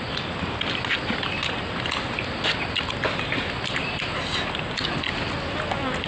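People chewing food with their mouths close to the microphone, a run of quiet, irregular clicks and smacks.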